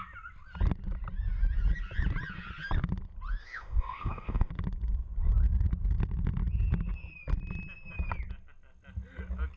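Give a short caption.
Young children squealing and shrieking in high, gliding voices, again and again, over a loud steady low rumble.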